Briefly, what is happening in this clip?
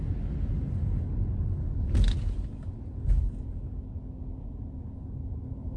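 Car cabin noise while driving on a wet road: a steady low rumble of engine and tyres, with scattered clicks and knocks.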